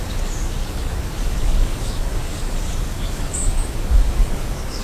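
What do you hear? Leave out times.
Garden ambience with scattered short, high bird chirps and calls.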